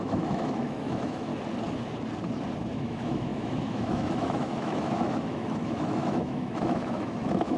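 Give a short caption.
A dog sled running on a snowy trail behind a team of huskies: a steady rushing, scraping noise of the sled's runners sliding over the snow, swelling a little now and then.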